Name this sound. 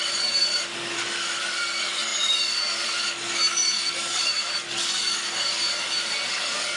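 band saw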